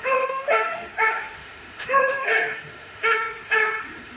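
Dog barking repeatedly, about eight sharp barks that come mostly in pairs about half a second apart.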